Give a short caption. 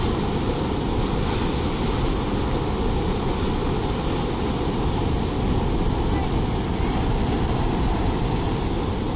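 Floodwater of the Bhima river pouring over a submerged bridge-barrage, a steady rushing noise with no let-up; the river is in flood at danger level.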